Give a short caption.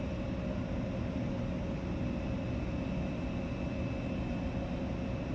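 Steady low drone of a ship's engine and machinery, with a constant hum and a thin high whine on top, heard from inside the vessel.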